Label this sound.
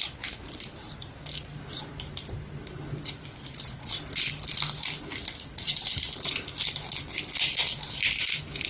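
plastic bag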